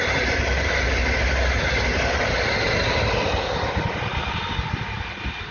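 Regional double-deck push-pull train, propelled by a DB Class 146 electric locomotive, passing close by: wheels on the rails with a whine. It is loudest about one and a half seconds in, then fades as the train moves away.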